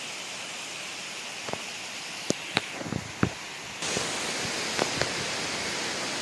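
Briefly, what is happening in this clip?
Water rushing over shallow, terraced cascades of a forest waterfall.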